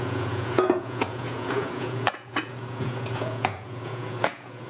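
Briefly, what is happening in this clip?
Round aluminium dough pans clanking and knocking as they are handled and stacked on a stainless steel table, over a steady low machine hum.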